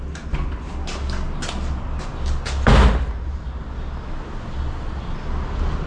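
A metal door being opened and pushed through: a run of small clicks and knocks from the latch and handle, then one loud bang about two and a half seconds in. A steady low rumble sits underneath.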